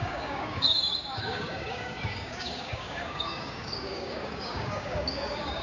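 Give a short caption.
Indoor basketball game sounds: a basketball dribbling on a hardwood court, sneakers squeaking in a few short high chirps, and indistinct calls from players and spectators in a large gym.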